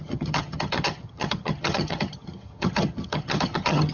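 Ford F-150 side-view mirror assembly being wiggled loose from the door after its mounting bolts are out: rapid runs of sharp plastic clicks and rattles.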